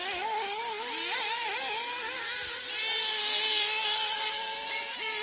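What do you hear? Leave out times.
Several 1/8-scale nitro RC buggy engines racing together, their high-pitched notes rising and falling with the throttle.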